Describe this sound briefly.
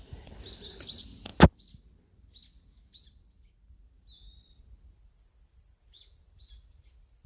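Birds calling outdoors.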